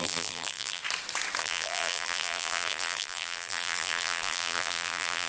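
Audience applauding: many hands clapping at an uneven pace, with voices underneath.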